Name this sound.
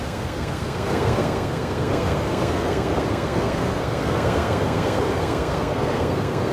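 ocean waves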